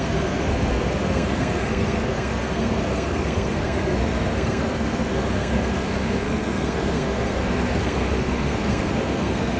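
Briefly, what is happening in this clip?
New Holland combine harvester working in a wheat field: a steady, unbroken running noise of its engine and threshing machinery, with a faint hum under it.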